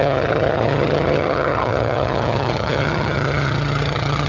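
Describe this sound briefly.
A BK 117 twin-turbine helicopter running, heard in several cut-together takes. First comes a steady turbine whine with the rotor turning.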